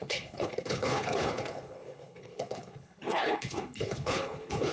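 A standard poodle puppy at play with an empty plastic bottle and a wire crate door: bouts of crackling, clicking and rattling, the longest starting about a quarter second in and two shorter ones near the end.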